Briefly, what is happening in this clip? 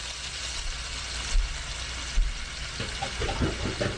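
Beef chunks searing in hot oil in a stainless steel skillet: a steady frying sizzle as the raw meat starts to brown, with a few short knocks.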